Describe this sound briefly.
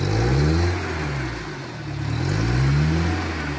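UAZ-452 van's engine revving up and down several times as it works its way out of deep mud.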